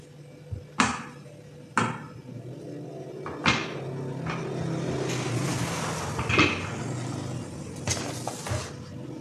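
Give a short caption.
Rolling pin working bread dough flat on a silicone baking mat.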